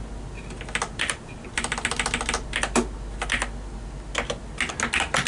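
Computer keyboard keys being tapped while text is edited: irregular sharp clicks, some coming in quick runs.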